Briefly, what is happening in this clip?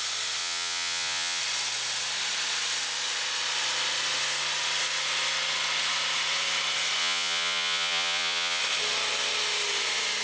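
Turbocharged Pontiac Trans Am's 301 V8 running hard on a chassis dyno, its rear tyres spinning the rollers.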